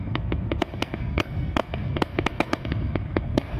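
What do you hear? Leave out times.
Celtic Fireworks Blitzkrieg firework barrage firing continuously.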